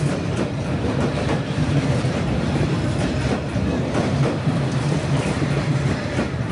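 Train passing at close range: a loud, steady rumble with the irregular clatter of its wheels over the rails.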